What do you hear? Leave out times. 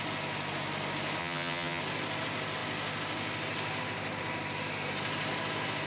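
Ursus C-360's three-cylinder diesel engine running steadily under load while pulling a plough through the field, heard from the driver's seat.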